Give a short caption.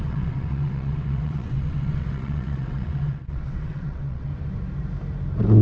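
Steady car-interior road noise while driving on a wet highway: engine and tyre hum.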